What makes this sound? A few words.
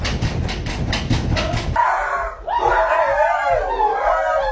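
dog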